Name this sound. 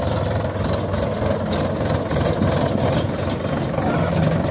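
tractor engine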